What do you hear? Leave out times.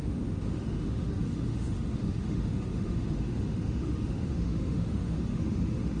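Steady low rumble of an Airbus A321 on approach, heard inside the cabin: engine and airflow noise with a faint steady hum over it.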